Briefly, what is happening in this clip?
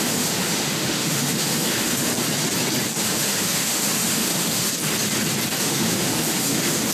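Steady rain falling on paving and buildings: an even hiss with fine ticks of individual drops striking.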